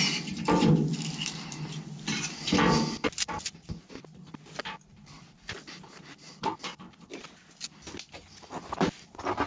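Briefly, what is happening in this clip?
Irregular knocks, taps and rustling.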